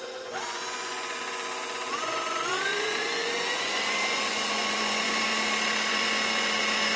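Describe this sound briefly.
KitchenAid Pro 600 stand mixer running after a gearbox rebuild with new gears and fresh grease.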